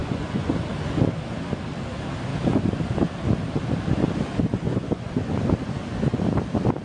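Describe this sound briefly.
Horseshoe Falls and the rapids at its brink, a loud steady rush of water.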